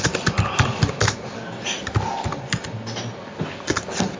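Typing on a computer keyboard: a quick run of irregular keystrokes, then a few scattered ones.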